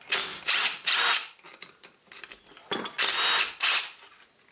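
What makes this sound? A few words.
ratchet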